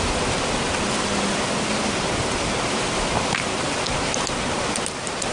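Stones knocking together as flat rocks are set onto a dry-stone wall: one sharp clack about two thirds of the way in, then several lighter clicks, over a steady hiss.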